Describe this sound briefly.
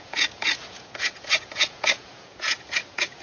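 A large fixed-blade knife scraping the bark off a green sapling pole, in quick repeated shaving strokes that come in runs with short pauses between them.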